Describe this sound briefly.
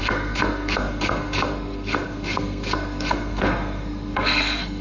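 Chef's knife dicing an onion on a plastic chopping board.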